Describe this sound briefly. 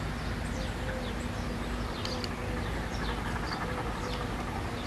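Garden ambience: small birds chirp at a distance in short, high notes that go on all through.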